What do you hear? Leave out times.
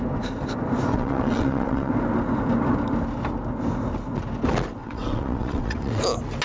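Road and running noise of a moving car heard from inside its closed trunk.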